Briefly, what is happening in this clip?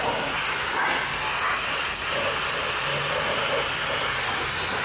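Pressure washer's spray lance jetting water onto a car's tyre, hubcap and wheel arch: a steady, even hiss of high-pressure spray.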